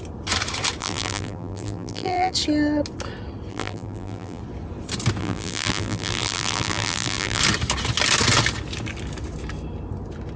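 Fast-food sandwich wrapper and paper bag crinkling and rustling as they are handled, in short bursts and then a longer, louder stretch from about five to eight seconds in.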